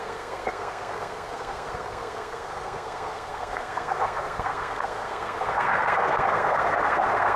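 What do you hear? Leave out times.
Rustling and crackling of brush and dry leaves as a dog pushes through undergrowth.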